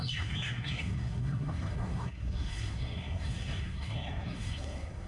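A red country chicken under a bamboo basket cover squawking, with a few sharp calls falling in pitch about half a second in, then softer clucks.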